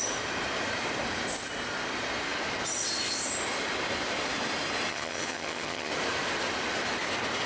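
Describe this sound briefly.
Double-stack intermodal container train rolling past: a steady rumble and rattle of the well cars on the rails.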